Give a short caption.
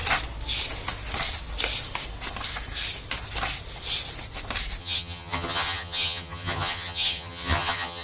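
Pencil sketching on paper: quick, irregular scratching strokes.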